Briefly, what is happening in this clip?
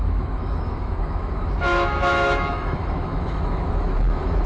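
Train rolling along, a steady heavy rumble with wind buffeting the microphone on the open caboose platform.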